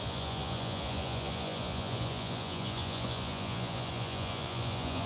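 Steady outdoor background noise with two short, high chirps about two and a half seconds apart.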